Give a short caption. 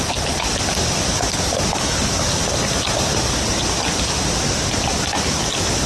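A dog chewing and picking up soft cubes of tofu and potato from a wooden board.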